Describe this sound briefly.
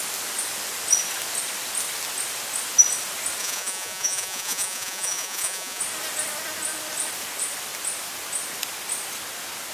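Outdoor ambience of small birds chirping over a steady faint hiss.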